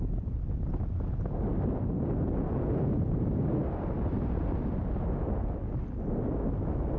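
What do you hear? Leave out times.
Wind rushing over the camera microphone in paraglider flight.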